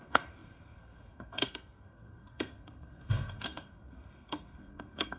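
Irregular sharp metallic clicks and clinks, about one or two a second, of a socket wrench being worked on the clamp bolt of a Keihin FCR carburetor.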